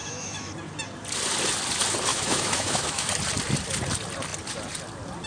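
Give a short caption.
A tub of water and live fish tipped out into a pond.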